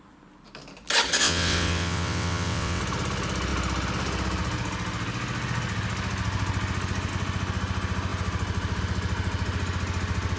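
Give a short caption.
Honda CBR125R's single-cylinder four-stroke engine.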